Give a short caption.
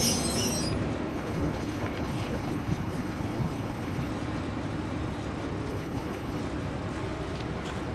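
GE 44-ton diesel switcher locomotive running as it rolls slowly along the track.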